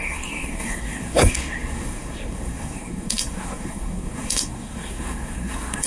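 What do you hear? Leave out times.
Small birds chirping and twittering in short flurries, over a steady high tone.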